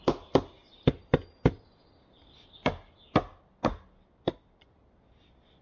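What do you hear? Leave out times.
Sharp knocks of timber being struck while logs are fitted into a wall: a few single blows early.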